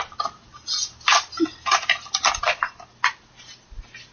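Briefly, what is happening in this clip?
Trading cards and a small cardboard box being handled by hand: an irregular run of light clicks, taps and rustles.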